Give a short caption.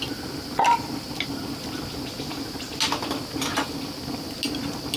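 Cooking utensil sounds.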